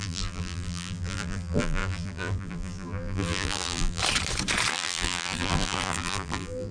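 Handling noise and footsteps, then a sheet of lined notebook paper crinkling and rustling as it is handled, loudest about four to five seconds in.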